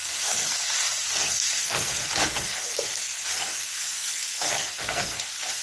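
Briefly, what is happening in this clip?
Chayote, green beans and shredded chicken sizzling in a nonstick frying pan, a steady hiss, while a silicone spatula stirs and turns them with irregular scraping and tossing sounds.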